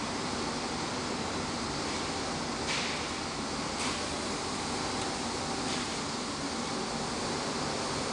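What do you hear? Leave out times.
Plastic recycling line machinery running, its conveyors and shredding equipment making a steady, dense mechanical noise with a low hum.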